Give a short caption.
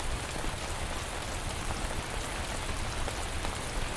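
Steady rain falling on a yard, an even hiss of drops with no breaks, as picked up by an outdoor security camera's microphone on an almost windless night.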